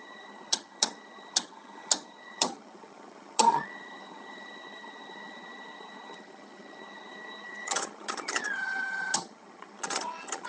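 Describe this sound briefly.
Navy AN/WRR-3A tube radio receiving set putting out a steady whistle tone.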